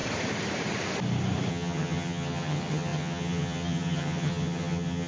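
Steady rush of flowing stream water, loud and even; about a second in it turns deeper and less hissy.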